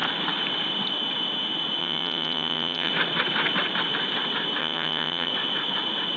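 Steady hiss of an outdoor webcam microphone with a constant high whine. About two and a half seconds in comes a quick run of soft ticks lasting about a second, then fainter ones.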